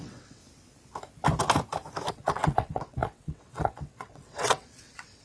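Plastic clicks and clatter of a cassette tape and its clear plastic case being handled at an open cassette recorder, a quick irregular run of knocks from about a second in until about four and a half seconds in.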